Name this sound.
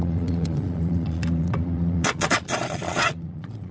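impact wrench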